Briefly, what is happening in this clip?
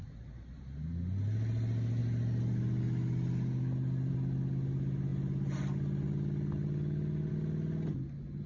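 BMW 745's engine heard from inside the cabin while driving, running again after a no-start.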